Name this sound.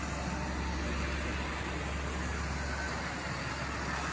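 truck engine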